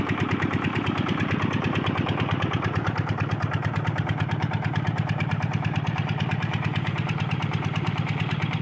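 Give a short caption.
A 25 HP Chief diesel engine running steadily under load, belt-driving a 7x6-inch water pump, with a rapid, even firing beat.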